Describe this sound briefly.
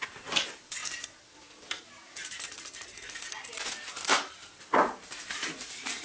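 Paper towel rubbing and crinkling over a motorcycle helmet's shell and visor, with scattered sharp clicks and knocks from handling the helmet.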